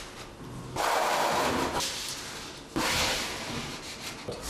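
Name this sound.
membrane rubbing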